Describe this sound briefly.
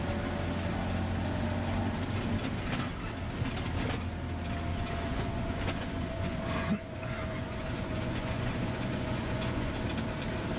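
Car engine running and road noise heard from inside the cabin while driving slowly, the engine note drifting gently down in pitch.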